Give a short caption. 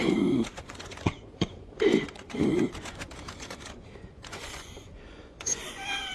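Computer keyboard being typed on, keys clicking quickly throughout.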